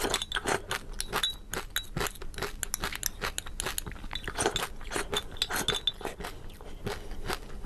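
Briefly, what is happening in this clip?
Close-up eating sounds: crisp seeds mixed into thick yogurt being bitten and chewed, a dense, continuous run of small crunches.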